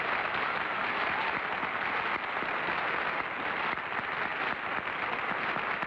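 Studio audience and panel applauding steadily, a dense wash of clapping that eases slightly near the end, heard through an old broadcast recording with the highs cut off.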